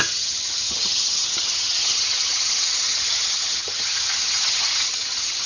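Bacon, halloumi and bell pepper frying on a hot electric plancha griddle: a steady high-pitched sizzle, with a single click about a quarter of half a second in.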